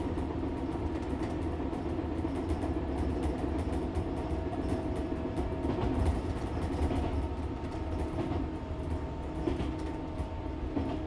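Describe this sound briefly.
Tobu 6050-series electric train running between stations, heard from inside the motor car behind the driver's cab: the steady hum of its TM-63 traction motors and gearing over a low rumble, with frequent clicks of wheels over rail joints and the rattling of loose doors.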